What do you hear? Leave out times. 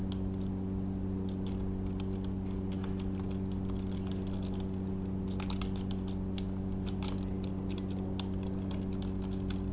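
Computer keyboard typing and mouse clicks: scattered keystrokes.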